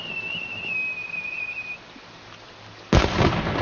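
Aerial firework shell climbing with a high whistle that slides slightly lower and stops about two seconds in. About three seconds in it bursts with one loud bang that trails off over most of a second.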